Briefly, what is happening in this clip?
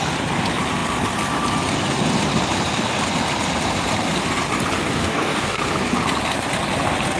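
Steady rushing noise of a muddy flash flood pouring across fields in heavy rain.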